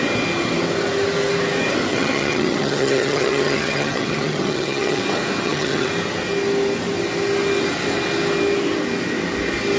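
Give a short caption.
Upright vacuum cleaner running continuously as it is pushed back and forth over carpet, a steady motor hum throughout.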